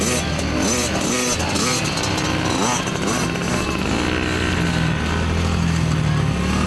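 Small kids' mini dirt bike engines running and revving, several at once, their pitch rising and falling and overlapping.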